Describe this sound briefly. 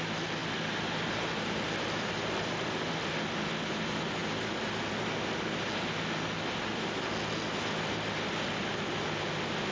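Cessna 172's piston engine and propeller running steadily on final approach to landing, heard inside the cabin with wind noise over it.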